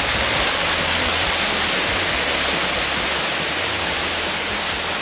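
Steady rush of creek water pouring over a stone weir and down a rocky cascade. The creek is in full flow after winter rain.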